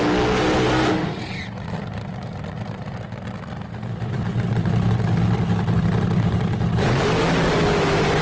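Nitro-burning nostalgia funny car engines at the starting line. They run loud, fall away to a lower, steadier idle about a second in, then build back up and rise in pitch near the end as the cars leave the line.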